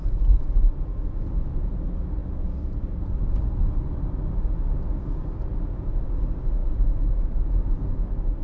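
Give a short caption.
Road noise from Dunlop Le Mans 3 LM703 tyres, the type with a sound-absorbing sponge inside, rolling at 40 km/h over worn asphalt: a steady low rumble with small swells in loudness.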